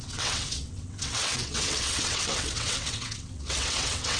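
Clear plastic packaging bag crinkling irregularly as it is handled and turned over in the hands.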